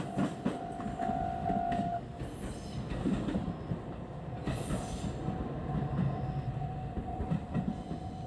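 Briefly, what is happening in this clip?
JR Kyushu 787-series electric train passing close by, its wheels clacking over the rail joints with a running rumble, while a level-crossing alarm bell rings as one steady tone.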